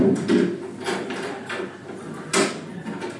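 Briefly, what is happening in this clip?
Irregular knocks and bumps with rustling between them, about five sharp ones, from the camera being handled close to the microphone.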